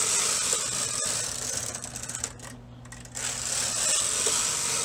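Knitting machine carriage pushed across the needle bed and back, knitting two rows: a steady mechanical rattling swish for each pass, with a short pause about two and a half seconds in as the carriage changes direction.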